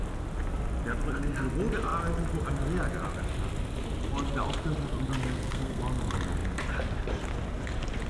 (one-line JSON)
{"title": "Berlin: Vermessungspunkt Friedel- / Pflügerstraße - Klangvermessung Kreuzkölln ::: 29.06.2012 ::: 02:21", "date": "2012-06-29 02:21:00", "latitude": "52.49", "longitude": "13.43", "altitude": "40", "timezone": "Europe/Berlin"}